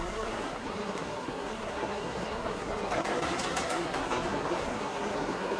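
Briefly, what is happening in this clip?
Subway train running, a steady loud rumble and hum of wheels on track.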